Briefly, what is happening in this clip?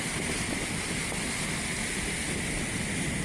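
Ocean surf breaking and washing over shore rocks, with wind buffeting the microphone.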